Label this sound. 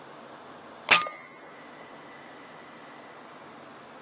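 air rifle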